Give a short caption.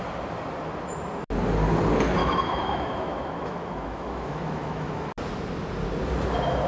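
A Ford 1.0 EcoBoost turbocharged three-cylinder engine, fitted with an aftermarket induction kit, pulling away and revving in an underground car park. Its note rises and falls several times and echoes off the concrete.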